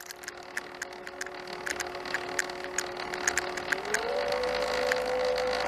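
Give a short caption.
Sur Ron electric dirt bike's motor whining steadily as the rear wheel spins off the ground, its chain running over a newly fitted 60-tooth rear sprocket with a rapid clicking rattle.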